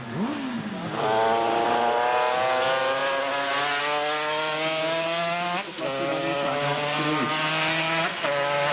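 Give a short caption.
Two-stroke Honda RS250 racing motorcycles accelerating hard along the track. Their high engine note climbs through the gears.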